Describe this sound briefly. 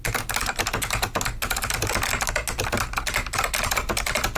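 Fast touch typing on a Dell AT101 keyboard with click-modded Alps SKCM Black switches: a dense run of sharp key clicks broken by a few brief pauses.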